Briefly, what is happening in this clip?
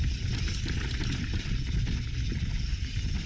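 Mountain bike rolling fast down a rocky dirt singletrack, heard from the bike: tyres crunching over dirt and stones, with frequent knocks and rattles over bumps and wind buffeting the microphone.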